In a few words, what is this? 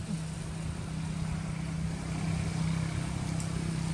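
engine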